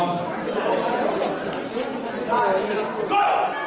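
Several people's voices shouting and calling out over one another in a large, echoing hall, with one loud shout about three and a half seconds in.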